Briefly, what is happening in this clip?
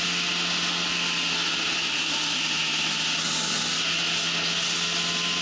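Ultralight trike's engine and propeller running loud at a steady pitch in flight, with a steady hiss over it.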